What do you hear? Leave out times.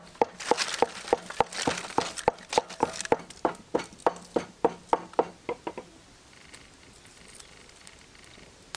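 Hand food preparation: scattered light clicks and knocks.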